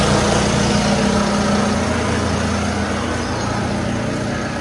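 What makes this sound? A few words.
vehicle engine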